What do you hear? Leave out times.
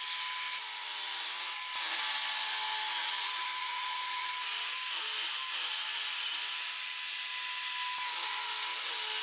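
Table saw ripping boards of chamjuk (Korean mahogany), the blade cutting steadily through the hardwood with a faint steady whine.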